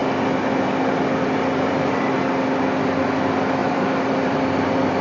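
Steady mechanical hum with a low drone and an even hiss behind it, unchanging throughout.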